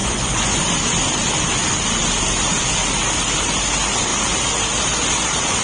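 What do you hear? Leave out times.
Heavy rain falling steadily on a grassy lawn and garden, an even, unbroken hiss of many drops. A steady high-pitched tone sits above the rain.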